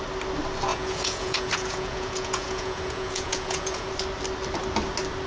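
Scattered light clicks and taps of hands handling and fitting parts on a resin printer's metal frame, irregular and a few per second at most, over a steady hum.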